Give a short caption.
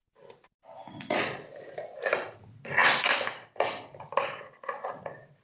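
Bamboo slats of a reog rengkek frame knocking and scraping against each other as they are handled and tied on with string, in irregular bursts.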